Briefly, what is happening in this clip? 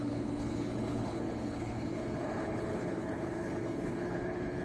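Airbus A330-200 pushback heard from beside the nose gear and towbar: a loud, steady mechanical drone of the pushback tug and the aircraft.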